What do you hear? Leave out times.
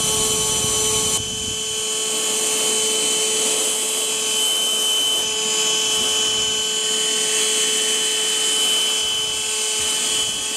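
A cordless NOVETE handheld wet & dry vacuum cleaner runs with a steady high whine while sucking liquid off a plate, with a few short low sounds along the way.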